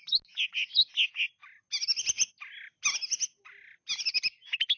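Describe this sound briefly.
Long-tailed shrike singing a fast, continuous chatter of short high notes, which becomes more broken up.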